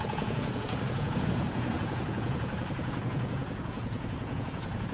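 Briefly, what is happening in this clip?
An engine running with a steady, fast-pulsing rumble.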